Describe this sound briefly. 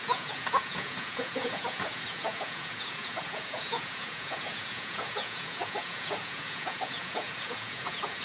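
Indonesian village chickens (ayam kampung), a rooster and hens, giving short, scattered clucks while they forage, over a steady hiss.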